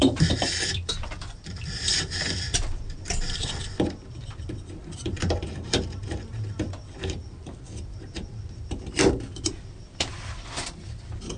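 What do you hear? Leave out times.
A power drill runs in three bursts.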